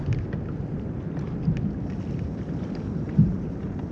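Wind rumbling on the microphone and water lapping against a plastic kayak hull, with scattered small knocks and one louder thump about three and a half seconds in.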